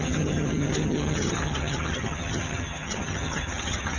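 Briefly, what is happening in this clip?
Hail and rain pelting down, a dense steady hiss full of small sharp ticks of stones hitting surfaces.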